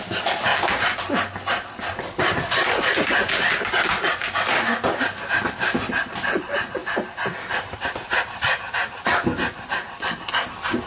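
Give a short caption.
Cocker spaniel panting quickly and steadily.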